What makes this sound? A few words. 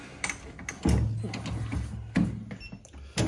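metal lathe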